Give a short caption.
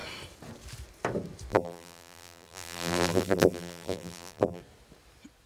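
A dead white-tailed deer being dragged up a steel-mesh trailer ramp onto a wooden trailer deck.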